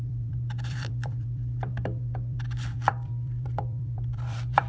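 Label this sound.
knife chopping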